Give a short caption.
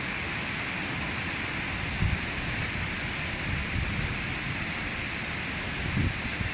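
Waterfall's steady rush of falling water.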